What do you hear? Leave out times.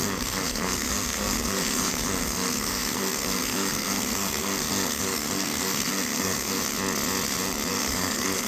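Double-pulse MIG welding arc on stainless steel pipe, burning steadily without a break as the torch runs around the joint.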